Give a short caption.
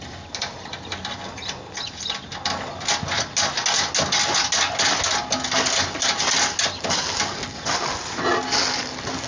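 Corrugated metal raised-bed panels clinking and rattling as they are handled and fitted together.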